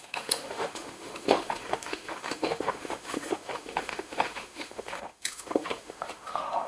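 Close-miked chewing: a dense, irregular run of wet mouth clicks and smacks. About halfway through, a spoon works in the metal pan of braised kimchi.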